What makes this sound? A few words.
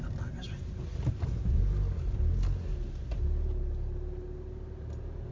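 car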